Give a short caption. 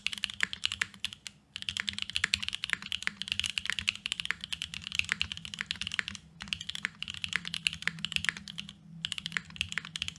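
Fast typing on a Singa Kohaku R2 custom mechanical keyboard with an aluminium plate, lubed NovelKeys Whipped Cream linear switches and GMK keycaps: a steady stream of keystroke clacks, broken by a few brief pauses.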